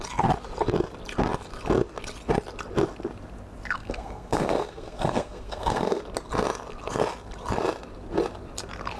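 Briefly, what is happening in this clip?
Close-miked biting and chewing of crunchy ice chunks and dried red dates.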